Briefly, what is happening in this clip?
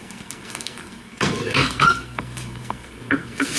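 Clear plastic bag crinkling and rustling as the rubber hose wrapped inside it is handled.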